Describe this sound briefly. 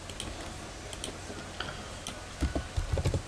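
Typing on a computer keyboard.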